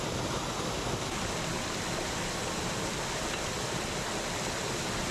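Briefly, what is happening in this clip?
Steady rushing noise of running water, unbroken and even.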